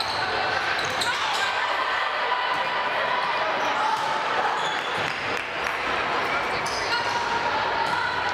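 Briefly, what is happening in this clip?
Indoor volleyball rally in a large gym.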